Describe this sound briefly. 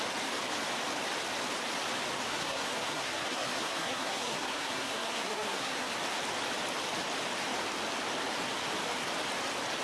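Steady rushing of stream water flowing over rocks.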